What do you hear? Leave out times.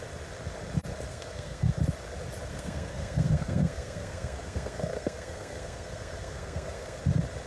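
Footsteps on hardwood stairs and floor: a few dull, low thumps at irregular intervals over a faint steady room background.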